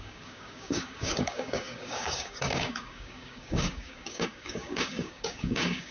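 Things being handled close to the microphone: a series of about ten sharp knocks and clicks with rustling between them.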